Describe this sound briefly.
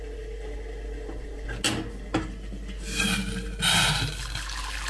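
Steady rush of water from a dishwasher running its wash cycle.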